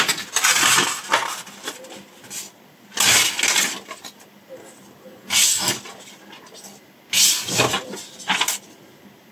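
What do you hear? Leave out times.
Sheets of paper rustling and being sliced against the edge of a freshly sharpened ZDP-189 steel chef's knife, in crisp bursts of crackling.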